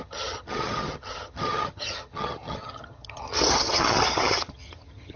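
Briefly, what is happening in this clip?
A person chewing a mouthful of instant jjamppong noodles.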